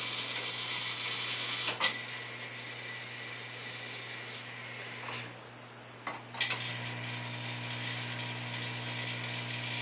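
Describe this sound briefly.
Trane XV90 gas furnace powering up with its blower fan not yet running.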